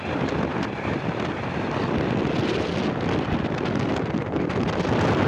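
Wind rushing over the microphone of a moving motorcycle, a loud, even roar that covers any engine or road sound.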